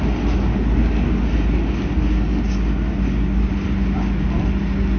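SEPTA Broad Street Line subway car, a Kawasaki B-IV, heard from inside as it runs into a station platform and slows. A steady low rumble, with a humming tone that settles into one even pitch about halfway through.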